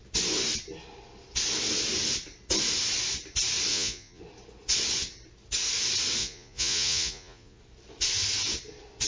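Compressed-air gravity-feed paint spray gun hissing in about ten short bursts, each under a second, as the trigger is pulled and released for light passes of automotive paint.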